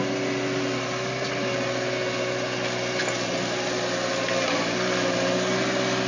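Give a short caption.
Cat 262C skid steer's diesel engine running as it pushes dirt.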